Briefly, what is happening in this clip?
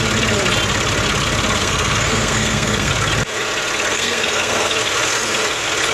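Massey Ferguson 240 tractor's three-cylinder diesel engine running steadily as it drives.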